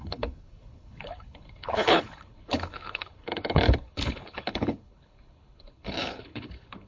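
Hooked bass splashing and thrashing at the surface beside a boat and being brought aboard: a series of short splashes and knocks, the loudest about two and three and a half seconds in.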